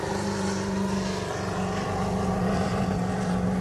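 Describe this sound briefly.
Ford Powerstroke turbodiesel V8 running hard at full load through straight exhaust stacks while dragging a weight-transfer pulling sled.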